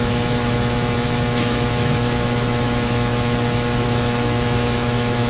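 Steady electrical mains hum with a faint hiss, from an open microphone and sound system.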